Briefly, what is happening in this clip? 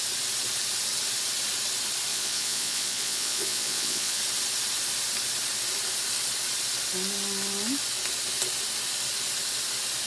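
Steady hiss of food sizzling on a hot electric grill plate.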